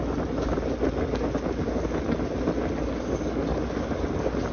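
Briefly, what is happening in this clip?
Pot of pasta water at a full rolling boil on high heat, bubbling steadily, with a steady low hum underneath.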